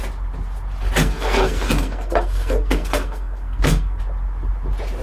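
Light, scattered clicks and scrapes of a rigid plastic card top-loader handled by gloved hands, about half a dozen sharp ticks spread out.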